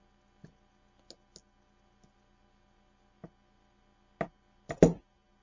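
Light clicks and taps of fingers handling a plastic mold housing while pressing double-sided tape along its sides. The clicks are scattered and small at first, with a louder knock about four and a half seconds in.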